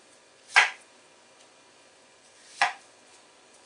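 Chef's knife chopping red dragon fruit on a wooden cutting board: sharp knocks of the blade striking the board, two about two seconds apart and a third at the very end.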